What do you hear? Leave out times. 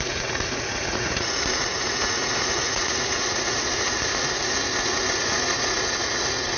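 Flux-core arc welding overhead on a beveled plate.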